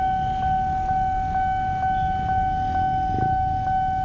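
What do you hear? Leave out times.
Railway level-crossing warning alarm sounding one continuous, steady high tone, the signal that a train is approaching and the barriers are closing. Under it runs the rumble of road traffic, motorcycles and cars, waiting at the crossing.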